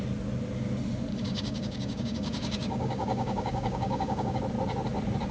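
Ballpoint pen hatching on drawing paper: a faint, rapid scratching of quick back-and-forth strokes that shifts lower in pitch about halfway through.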